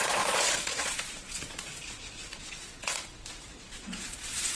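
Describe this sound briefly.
Granular mineral substrate (Lechuza Pon) shifting and rattling in irregular bouts as an alocasia is worked out of it by hand.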